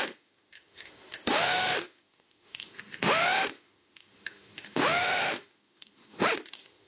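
Air-powered wrench driving the bolts on a rear axle's brake backing plate: four short runs about every second and a half, each speeding up and winding down, then a brief blip near the end.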